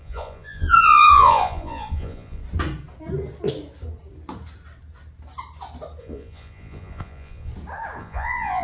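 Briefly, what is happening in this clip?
Puppies whimpering and yipping on and off in short high calls.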